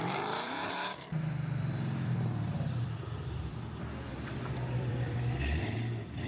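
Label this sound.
car exhaust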